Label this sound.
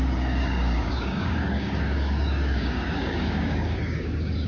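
aircraft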